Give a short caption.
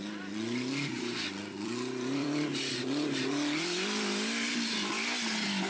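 Off-road racing buggy's engine revving hard, its pitch rising and falling again and again as the throttle is worked over the rough dirt course, with a rushing hiss above it.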